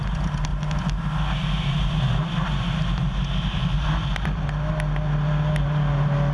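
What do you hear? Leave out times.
Subaru rally car at full pace, heard from inside the cabin: the engine climbs in pitch through the gears and drops at each shift.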